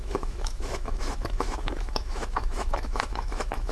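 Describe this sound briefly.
Biting and chewing frozen foam ice: a dense, irregular run of small sharp crunches and crackles as the brittle frozen pieces break between the teeth.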